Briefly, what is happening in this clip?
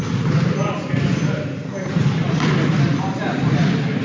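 A basketball bouncing a few times on a hardwood gym floor, the free-throw shooter dribbling before the shot, with voices chattering in the background.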